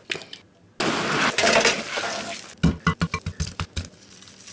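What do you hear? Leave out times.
Close-up food-preparation sounds in a string of short, separate bursts with brief gaps between them, among them gloved hands squishing raw chicken pieces in a glass bowl. Some bursts are quick runs of sharp clicks and taps.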